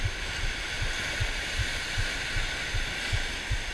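Steady hiss of surf breaking on rocks, with low muffled thumps repeating about two and a half times a second as a hooked fish is played on a spinning rod.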